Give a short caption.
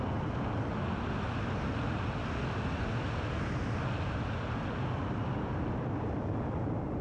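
Radio-controlled FPV aircraft in flight, its motor and propeller running with wind rushing over the onboard camera's microphone.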